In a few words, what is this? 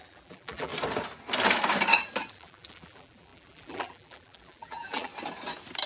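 dog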